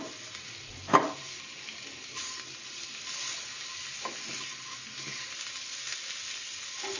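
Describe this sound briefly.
Masala-coated corn cobs sizzling in butter in a frying pan.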